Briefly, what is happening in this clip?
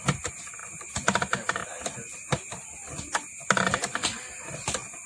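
Coil winder turning a transformer bobbin while enamelled copper wire is wound on, giving a run of irregular light clicks and ticks.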